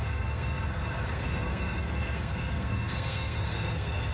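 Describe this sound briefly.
Approaching BNSF freight train's diesel locomotives with a steady low rumble.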